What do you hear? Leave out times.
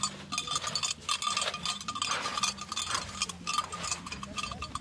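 Bells on a young bull's body rope clanking in rapid, irregular bursts as the bull bucks and moves about.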